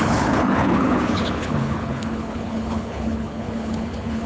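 Road traffic: a passing vehicle whose noise swells over the first second and then fades, over a steady low hum.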